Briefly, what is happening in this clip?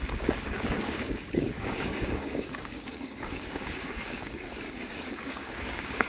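Bicycle riding over a dirt trail: rumbling tyre noise and rattling knocks with wind on the microphone.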